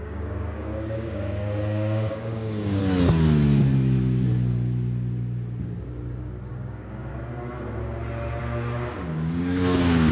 Brands Hatch GP Circuit, West Kingsdown, Longfield, UK - british superbikes 2004 ... superbikes ...
british superbikes 2004 ... superbikes qualifying two ... one point stereo mic to minidisk ...